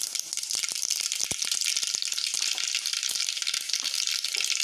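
Mustard seeds sizzling in hot oil, with many quick crackles and pops over a steady hiss: the start of a tempering.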